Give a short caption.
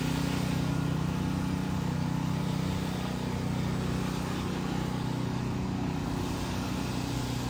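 A steady low engine hum, like a vehicle idling, with an even hiss over it.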